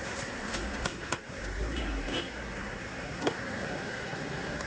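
Metal spatula scraping and knocking against a large frying pan as egg bhurji is stirred, with a few sharp clicks over steady street noise.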